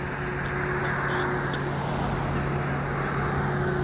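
A motor running with a steady low hum over a broad rumble, slowly growing louder.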